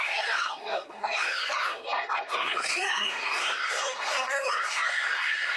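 Young children's voices shouting and calling out excitedly over one another, high-pitched and overlapping.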